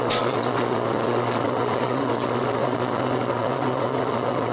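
Steady, loud hum with a hiss over it, unchanging throughout, and a short click about a third of a second in; no flute is playing.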